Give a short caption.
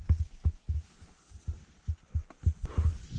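Skis sliding and scraping over snow on a downhill run, with wind rushing over the camera microphone.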